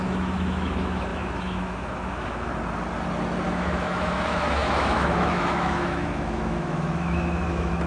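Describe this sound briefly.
Steady low hum of an engine running, with a faint outdoor background.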